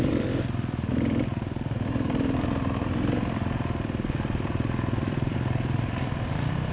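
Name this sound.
dirt bike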